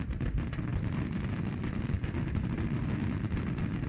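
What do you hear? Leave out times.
Daytime fireworks display: aerial salutes and shells firing and bursting in a dense, continuous barrage of bangs and crackles over a low rumble, with no gaps.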